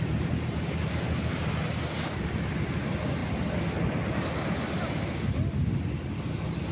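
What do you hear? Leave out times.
Sea surf washing and breaking in the shallows, a steady loud wash of noise, with wind buffeting the microphone.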